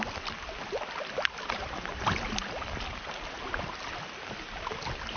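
Steady rain on a river while a kayak moves downstream: many scattered small drips and splashes on the water and the kayak's deck over a wash of moving water, with occasional low thumps.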